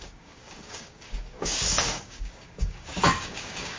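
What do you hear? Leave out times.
Scattered knocks and clicks from things being handled and moved.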